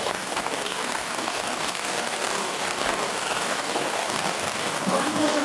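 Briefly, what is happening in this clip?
Steady rain pattering on a crowd's umbrellas, a dense fine crackle of drops.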